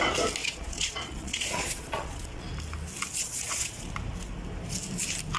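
Kitchen handling noise: a rustle at the start, another about one and a half seconds in, and scattered light clicks over a low steady hum.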